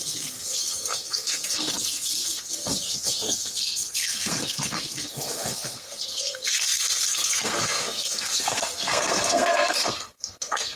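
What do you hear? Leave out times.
Water from a garden hose spraying and splashing onto a hanging carpet as it is washed. The spray is steady.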